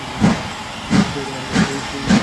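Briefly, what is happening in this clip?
LMS Stanier Black 5 steam locomotive working slowly under steam.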